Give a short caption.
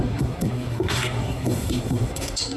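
Kitchen work: plates, bowls and utensils clinking and knocking irregularly over a steady low hum.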